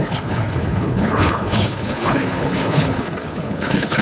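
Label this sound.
cow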